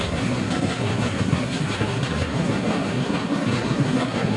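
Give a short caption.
LNER A4 Pacific steam locomotive pulling away with a passenger train.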